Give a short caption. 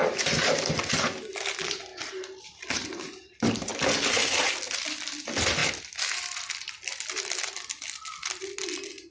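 Plastic wrapping crinkling and cardboard packaging rustling as parts are handled, in irregular bursts with a couple of sharper knocks.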